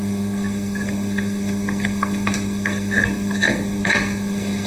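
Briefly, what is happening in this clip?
Light, irregular taps and scrapes of a thin wooden stick working glue into a slot joint in a wooden window-frame piece.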